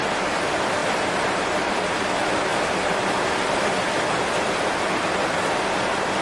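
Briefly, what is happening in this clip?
Heavy rain falling steadily on banana leaves.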